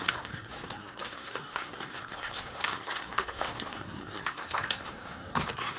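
Newspaper crinkling in irregular short crackles as it is folded over and pressed by hand, forming the rim of a paper seedling pot.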